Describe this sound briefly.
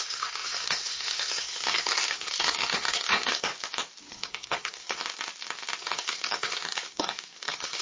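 Hot cooking oil at about 200 °C poured from a kettle onto the scored skin of a pig's head, sizzling and crackling with many sharp pops as the skin fries.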